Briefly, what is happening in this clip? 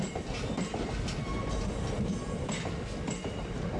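Loaded or empty open box freight wagons rolling past, with a steady rumble and repeated clicks of the wheels over rail joints.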